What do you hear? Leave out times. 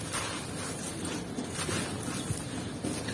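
Hands digging into and scooping up gritty sand and red dirt full of small pebbles. It gives a steady, grainy crunching and rustling, with repeated short crunches, as the dirt crumbles and trickles back down between the fingers.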